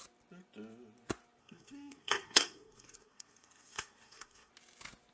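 Box cutter slicing the packing tape and cardboard of a book mailer, with scraping and about five sharp clicks and snaps as the cardboard gives.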